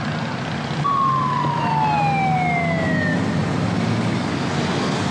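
Motorcycles riding past in a convoy, their engines a steady low rumble, while a siren slides down in pitch once for about two seconds, starting about a second in.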